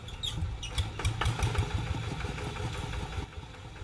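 Single-cylinder diesel engine of a Quick two-wheel hand tractor being started with the hand crank. It chugs in quick rhythmic pulses with sharp knocks, loudest about a second in, then eases off near the end.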